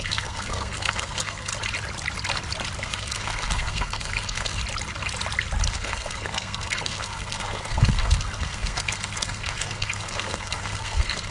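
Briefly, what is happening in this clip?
Water trickling and splashing steadily into a koi pond, with a steady low hum underneath and a couple of low thumps late on.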